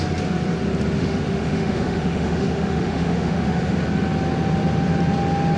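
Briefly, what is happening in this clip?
Interior of a Scania Citywide 12 LF CNG city bus under way: a steady low hum from its CNG engine, and a drivetrain whine that rises slowly in pitch as the bus gathers speed.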